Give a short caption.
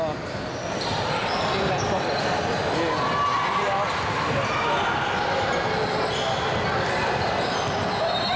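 Basketball game sounds in a large gym: a ball bouncing on the hardwood court during play, under a steady mix of distant players' and onlookers' voices.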